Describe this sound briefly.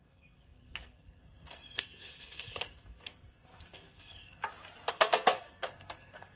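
Scattered sharp clicks and knocks from handling a tape measure and a pressure-treated board on a miter saw.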